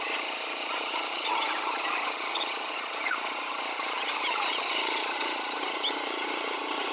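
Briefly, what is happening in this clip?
Steady outdoor background noise with faint distant voices and scattered brief high chirps.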